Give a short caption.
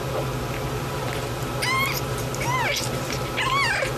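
Newborn kittens mewing.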